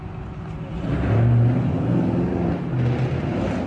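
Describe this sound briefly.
Hellcat-engined Chrysler 300 SRT's supercharged V8 running as the car pulls forward.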